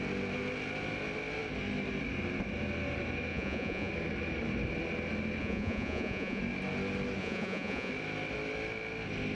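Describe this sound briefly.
Onboard sound of an SK Modified race car's small-block V8 at racing speed, its pitch rising and falling repeatedly as it accelerates out of the turns and lifts into them.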